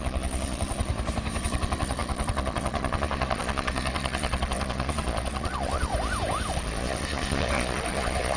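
Two-bladed helicopter flying low, its main rotor giving a steady, fast, rhythmic chop. A few brief high up-and-down whistling glides come through about two-thirds of the way in.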